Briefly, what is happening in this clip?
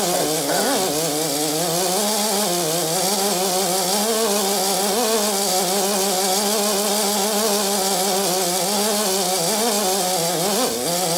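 Electric drill spinning a spring-loaded stone cylinder hone inside the oiled cylinder bore of a Lincoln WeldanPower 150's engine. The motor's pitch wavers up and down as the hone is worked in and out against the wall. It is honing out wear marks to leave a crosshatch pattern.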